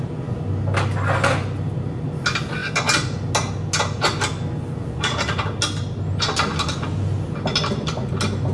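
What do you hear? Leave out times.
A rubber V-belt being worked by hand onto the motor pulley and flywheel of a riveting machine.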